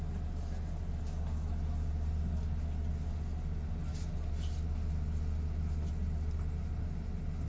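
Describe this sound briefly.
Bus engine idling, heard from inside the cabin: a steady low hum with a few faint clicks.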